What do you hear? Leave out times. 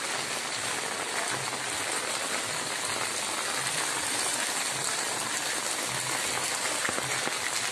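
Heavy rain falling steadily onto a waterlogged street, a constant even hiss of rain hitting wet pavement and standing water.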